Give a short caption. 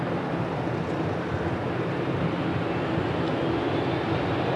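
Jet airliner engines running.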